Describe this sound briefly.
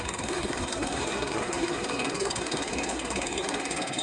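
Ursus C-330 tractor's two-cylinder diesel running steadily close up, a rapid even chugging, while it drives a drum mower cutting grass.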